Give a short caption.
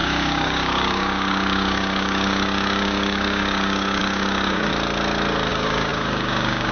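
Small 6.5 hp petrol engine driving a portable water pump with a home-modified impeller, running steadily while the pump discharges a heavy gushing jet of water.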